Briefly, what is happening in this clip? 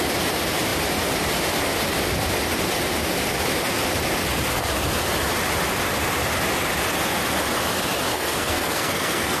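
Mountain waterfall and its side cascades pouring down steep rock slabs into a rocky stream: a steady, unbroken rush of falling water.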